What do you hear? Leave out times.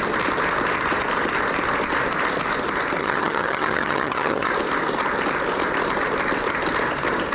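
Group applause, many people clapping together in a loud, dense, steady patter that starts suddenly.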